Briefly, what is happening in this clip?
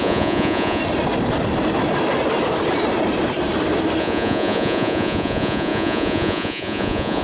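Freight cars of a mixed manifest train rolling past close by: a continuous loud rumble and clatter of steel wheels on rail, with a steady whining tone running through it and an occasional sharp clack.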